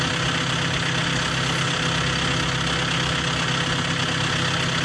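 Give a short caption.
John Deere tractor engine idling steadily.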